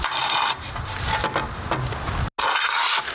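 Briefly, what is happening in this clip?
End-cutting pincers gripping and prying at an aluminium door frame's top plate, giving repeated metallic clicks, scrapes and creaks.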